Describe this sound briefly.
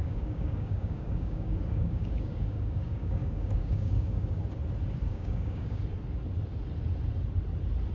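Steady low road rumble of a car driving on a snow-covered highway, heard from inside the car.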